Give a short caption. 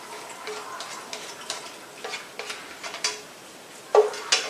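A fork scraping browned ground beef out of a frying pan into a strainer to drain off the fat, with scattered clinks.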